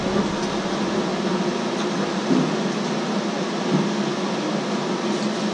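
Steady whir of the cooling fans in a running network rack and rack-mounted PC, with a low hum, and a couple of faint knocks as cables are handled.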